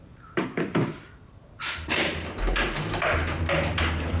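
Front door of a flat being opened as someone comes in: two sharp clicks of the lock, then a run of knocks and bumps. A low steady drone sits underneath from about halfway through.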